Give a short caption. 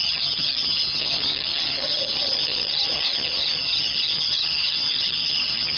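Forest ambience: a steady, high insect chorus with a fine pulsing buzz, with a few faint, short bird calls now and then.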